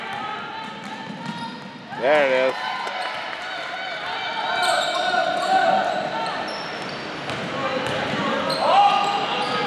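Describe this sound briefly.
A girls' basketball game on a hardwood court: the ball bouncing and players' voices calling out, echoing in a large gymnasium.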